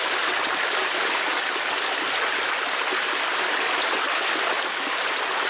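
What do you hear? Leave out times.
Steady, unbroken rushing noise of outdoor nature, even and without a beat, with little bass and a few faint low rumbles.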